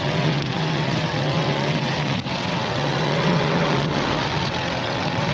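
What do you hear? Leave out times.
Gas string trimmer running loud and close, its engine pitch rising and falling again and again as the throttle is worked while cutting through tall, overgrown grass.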